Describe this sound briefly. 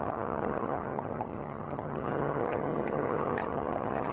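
Wind buffeting the microphone of a camera riding on a moving bicycle, with a steady hum and a few light clicks.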